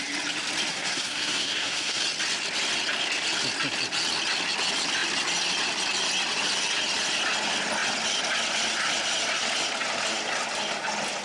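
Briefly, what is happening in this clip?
A small 18-inch-gauge battery-electric open trolley car running on its track, with a steady clatter and rattle of its wheels and running gear.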